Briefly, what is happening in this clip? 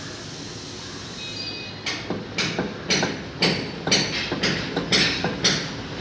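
Ceramic wall tiles being tapped into place on fresh cement with a hand-held block.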